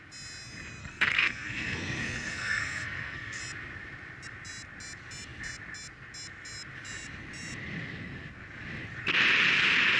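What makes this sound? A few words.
wind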